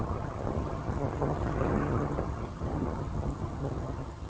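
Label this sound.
rumble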